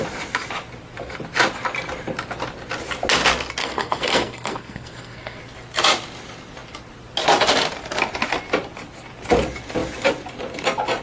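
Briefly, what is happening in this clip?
Irregular clicks, taps and knocks of an LCD TV's power board being worked loose with a screwdriver, unplugged and lifted out of the TV's metal chassis.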